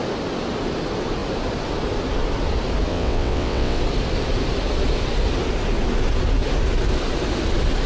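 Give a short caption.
Wind rushing steadily through forest treetops.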